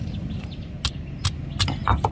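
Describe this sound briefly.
Ginger and garlic being crushed on an ammi, a stone grinding slab, with its stone roller: a fast run of stone-on-stone strikes.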